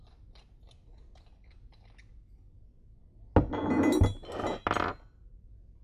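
Small metallic clicks as fittings on an aluminium oil catch can are handled. About halfway through comes a sharp clank, then a second or so of metal clattering and ringing as the can is set down on its steel mounting bracket.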